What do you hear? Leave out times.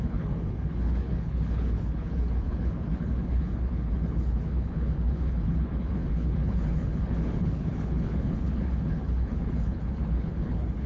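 Steady low rumble and hum inside a Bombardier Comet IIM commuter rail coach.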